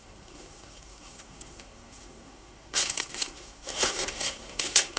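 Plastic model-kit sprues being handled in a cardboard box: rustling and clattering that starts about three seconds in, with a sharp clack near the end.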